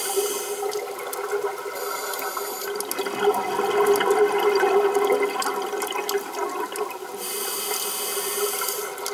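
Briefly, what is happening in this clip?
A scuba diver breathing underwater through a regulator.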